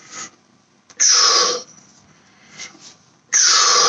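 Two forceful breaths out through the mouth, about two seconds apart, as a man pulls a resistance band up in upright rows, one exhale per pull.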